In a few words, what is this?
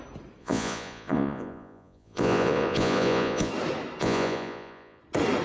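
hammer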